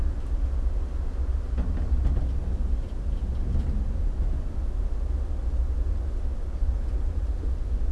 quarry, Marušići, Croatia - void voices - stony chambers of exploitation - crane cabine
Istra, Croatia, 28 December 2012